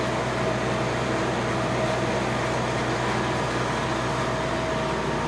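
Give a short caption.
Fire engine's diesel engine running its pump at steady revs: a constant drone with a low hum and a steady higher tone.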